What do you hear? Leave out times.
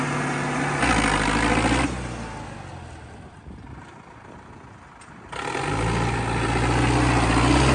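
Preet 6049 tractor's diesel engine revved in several bursts, rising and falling in pitch, with quieter stretches in between where it drops back toward idle.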